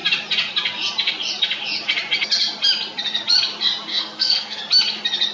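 Sedge warbler singing: a fast, unbroken run of short notes varied in pitch, stopping near the end.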